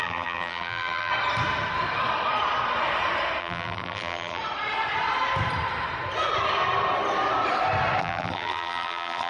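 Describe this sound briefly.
Volleyball match in a gymnasium: scattered sharp thuds of the ball being served, passed and hit, over the steady indistinct chatter and calls of players and spectators.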